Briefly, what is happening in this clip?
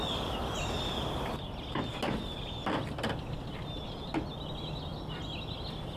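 Scattered sharp clicks and knocks of clamps being loosened and set down, over faint outdoor background with small birds chirping throughout.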